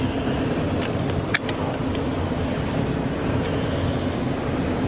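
Rigid-hull inflatable boat's engines running steadily, with a single sharp click about a second in.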